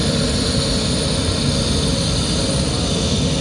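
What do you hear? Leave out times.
Lockheed L-1011 TriStar being towed by a tug: a steady high turbine whine over a low engine rumble.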